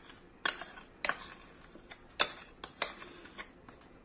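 A steel spoon clicking and scraping against a bowl and the rim of a steel mixer jar while condensed milk is spooned out: about five sharp, separate taps spread over a few seconds.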